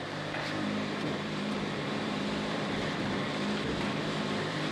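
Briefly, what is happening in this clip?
Wood-Mizer LT70 Super Wide bandsaw mill sawing through a cedar log: a steady machine hum under the hiss of the band blade in the wood, with a few sharp knocks.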